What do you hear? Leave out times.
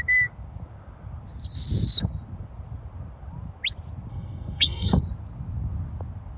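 A shepherd's whistled commands to a working sheepdog.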